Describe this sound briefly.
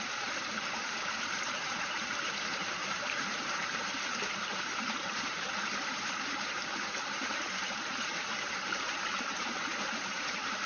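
A shallow stream running over rocks, a steady even rush of water.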